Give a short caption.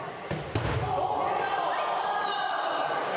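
Dodgeball play in a gymnasium: players shouting, rubber balls thudding off bodies and the floor, and sneakers squeaking on the gym floor. The sound echoes in the large hall.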